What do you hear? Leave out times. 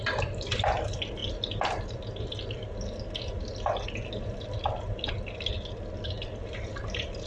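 Diced onion and garlic sizzling in hot oil in a pan.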